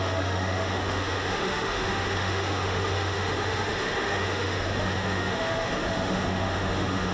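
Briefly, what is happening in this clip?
Kubota DC-70 Plus rice combine harvester running under load while cutting and threshing rice. Its diesel engine gives a steady low hum under a dense mechanical noise from the header and threshing works.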